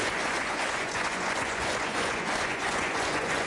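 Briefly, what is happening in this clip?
Studio audience applauding: steady, dense clapping throughout.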